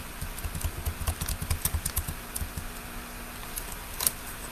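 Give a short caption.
Typing on a computer keyboard.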